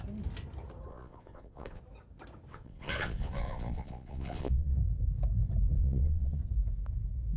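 Chickens clucking, with a loud call about three seconds in; from about four and a half seconds in, a steady low rumble sits under them.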